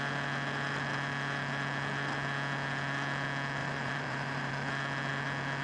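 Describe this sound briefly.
Motorcycle engine holding a steady highway cruise, its drone staying at one pitch, with constant wind and road noise.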